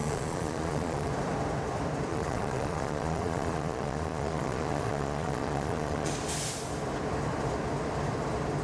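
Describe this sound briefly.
GE C44-9W diesel-electric freight locomotive running steadily at close range, a loud constant low hum.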